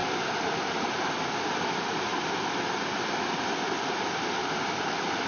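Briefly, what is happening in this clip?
Water of a small waterfall cascading over several low rock ledges into a shallow pool: a steady, unbroken rush and splash.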